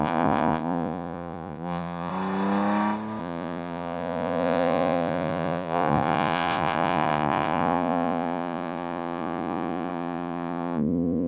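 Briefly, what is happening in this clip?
BMW M3 Competition's twin-turbo inline-six with its aftermarket valved exhaust open, accelerating through the gears: the engine note climbs in pitch in each gear and steps down at three upshifts, with crackly patches around the shifts.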